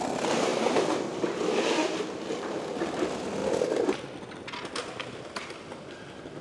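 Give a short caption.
Skateboard wheels rolling on an asphalt street.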